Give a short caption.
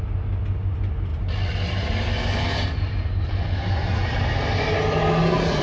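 Tugboat diesel engines: a steady low rumble throughout.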